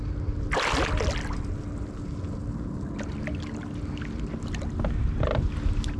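A hooked blackfish (tautog) thrashing and splashing at the water's surface beside a kayak about a second in, followed by scattered small clicks and knocks and a second, shorter burst of noise near the end.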